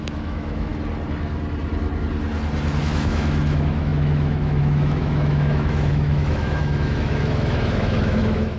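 Doberman growling low and continuously, the growl swelling a little in the middle, then cutting off shortly before the end.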